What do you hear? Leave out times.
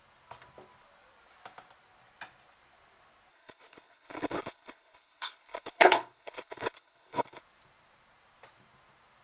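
Hand-stitching thick leather with needles and thread.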